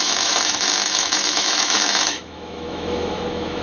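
Electric arc welder laying a test bead after being reassembled: a steady crackling hiss of the arc that cuts off suddenly about two seconds in, leaving a faint low hum from the machine. This steady crackle is the sound a welder is judged by, by ear, to tell whether it is set and running right.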